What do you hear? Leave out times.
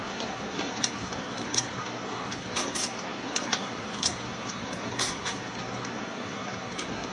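Eating sounds of a person eating small cooked crabs and rice by hand: irregular crackles and snaps of crab shell, with wet chewing and finger-picking noises. A steady low hum runs underneath.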